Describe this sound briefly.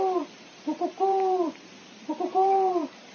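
Female spotted dove (tekukur) giving its rapid chattering 'ketrekan' call.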